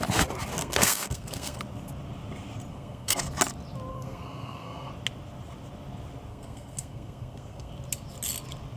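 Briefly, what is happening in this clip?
Ratchet wrench clicking as the motor-mount bolts on a blower housing are turned. A few scattered metal knocks come first.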